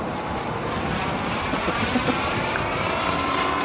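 Engine and propeller of a radio-controlled scale model P-51D Mustang in flight, a steady droning note as it passes overhead.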